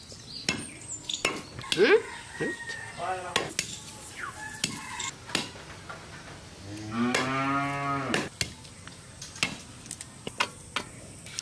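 Irregular sharp chops of a blade cutting chicken pieces on a wooden log, roughly one a second. A cow moos once about seven and a half seconds in, a call of under two seconds.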